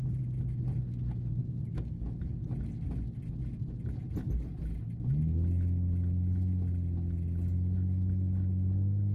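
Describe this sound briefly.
Nissan 350Z Nismo's 3.5-litre V6 heard from inside the cabin, running at low revs on the move.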